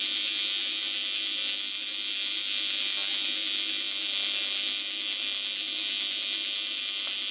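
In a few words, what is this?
TIG welder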